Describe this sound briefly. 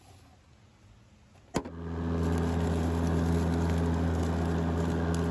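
Ryobi 40V HP brushless electric lawn mower: a few clicks and knocks from its controls.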